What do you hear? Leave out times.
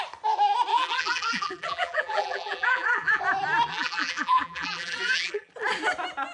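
A baby belly-laughing hard in long runs of short, high-pitched bursts, with brief pauses for breath.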